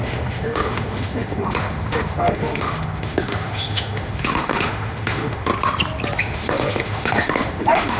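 Sharp, irregular pops of pickleball paddles striking the plastic ball in rallies on this and neighbouring courts, with the hits coming more often from about four seconds in. Players' voices can be heard in the background.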